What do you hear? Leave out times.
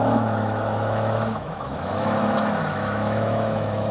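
Jeep Cherokee XJ's engine revving hard under load while climbing a steep muddy slope.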